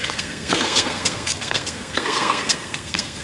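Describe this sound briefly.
Tennis rally.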